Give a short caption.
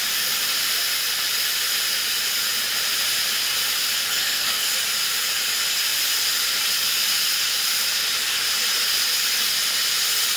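Steam locomotive letting off steam.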